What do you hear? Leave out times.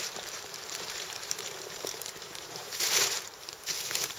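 Plastic tarp and clothing rustling and crinkling as a person shifts about and settles into a bivouac.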